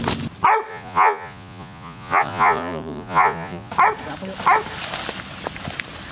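Black Labrador retriever barking: about seven short, sharp barks at uneven intervals. The barking is the dog alerting to something suspicious in the grass, which its handler takes as a sign of a snake nearby.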